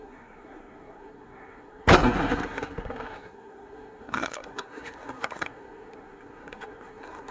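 Car collision heard from inside a vehicle: a sudden loud crunch of impact about one and a half seconds in, fading over about a second. A few seconds later come a scatter of sharp cracks and knocks, like breaking parts and glass.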